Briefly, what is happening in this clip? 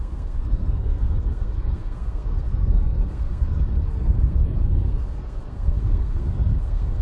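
Wind buffeting the microphone.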